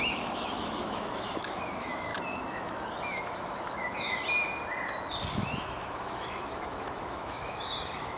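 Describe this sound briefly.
Many wild songbirds singing and chirping, with short calls scattered throughout, over a steady background noise.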